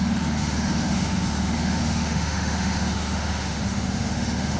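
Mitsubishi engine of a tracked rice-hauling tractor running steadily while the machine drives loaded with sacks of rice.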